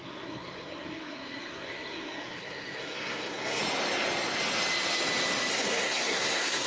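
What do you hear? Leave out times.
Airbus A321-211's twin CFM56 jet engines on approach, growing steadily louder as the airliner nears and passes low overhead.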